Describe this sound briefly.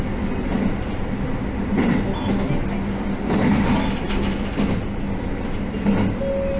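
JR Hokkaido H100 DECMO diesel-electric railcar running along the line, heard inside its cab: a steady low hum from the drive with the running noise of the wheels.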